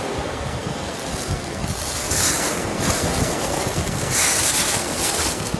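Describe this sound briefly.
Small sea waves breaking and washing up a gravelly beach.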